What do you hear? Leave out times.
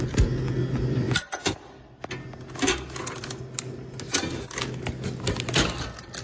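Clicks and knocks of a Crane / Automatic Products vending machine's delivery-bin flap as a hand pushes through it to take out a snack.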